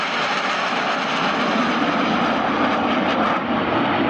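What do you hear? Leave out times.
Turbojet engines of a formation of Aermacchi MB-339 jet trainers flying overhead, a steady rushing jet noise.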